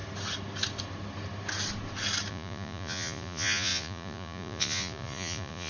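A kitchen knife slicing a red bell pepper held in the hand: a series of about ten short, crisp cuts, irregularly spaced, over a steady low hum.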